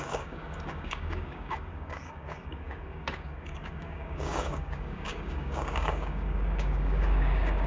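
Noodles being slurped and chewed, many small wet clicks and smacks. Under them, the low rumble of a passing vehicle swells about six seconds in and fades, and a short horn toot sounds near the end.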